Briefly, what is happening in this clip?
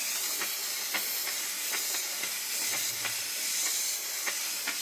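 Black+Decker steam mop's grout nozzle hissing steadily as it jets steam along a tile grout line, with small irregular clicks through the hiss.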